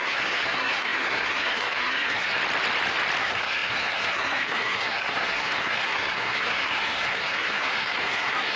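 Studio audience applauding steadily, then fading and cutting off abruptly near the end.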